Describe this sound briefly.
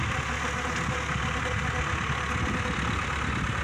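John Deere 2120 tractor's diesel engine running steadily while it pulls a PZ 165 rotary mower through grass, growing a little louder as it comes closer.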